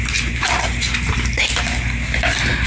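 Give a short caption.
A Chihuahua mouthing and gnawing a large chew bone, with scattered clicks and scrapes of teeth on the bone and rustling of the fabric throw under it.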